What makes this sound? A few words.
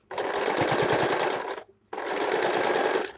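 sewing machine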